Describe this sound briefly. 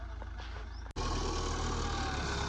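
JCB 3DX backhoe loader's diesel engine running as the machine works.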